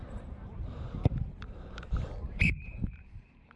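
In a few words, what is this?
whistle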